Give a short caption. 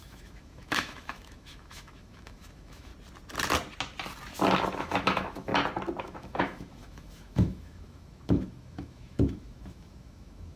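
A deck of oracle cards being hand-shuffled: papery flapping and riffling in irregular bursts.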